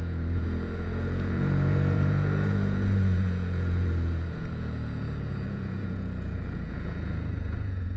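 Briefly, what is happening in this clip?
KTM 1290 Super Duke R's V-twin engine heard from on board while riding.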